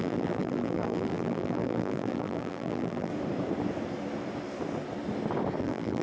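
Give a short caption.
Several C-130 Hercules four-engine turboprop transports taxiing together, their engines and propellers running in a steady drone. It starts as a quieter hum with steady engine tones.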